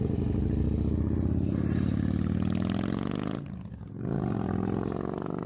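A motor vehicle's engine driving past close by, its pitch falling as it goes. The sound dips briefly about three and a half seconds in, then a second, quieter engine sound rises and fades.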